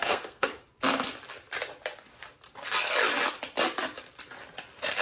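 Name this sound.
packing tape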